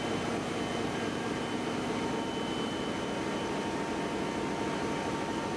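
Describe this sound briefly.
Great Lakes freighter's main diesel engine running in the engine room: a loud, steady, dense machinery din with a fast low throb and thin, steady whines above it.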